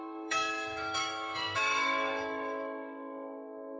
Rue de la Mairie, Douai, France - Douai - Carillon de l'hôtel de ville
Douai (Nord)
Carillon du beffroi de l'hôtel de ville
Ritournelles automatisées
5 June 2020, 14:00